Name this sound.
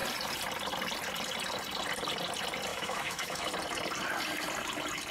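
urination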